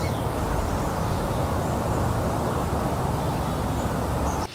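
Steady low outdoor background noise, with a faint bird chirp near the start. It cuts off suddenly just before the end.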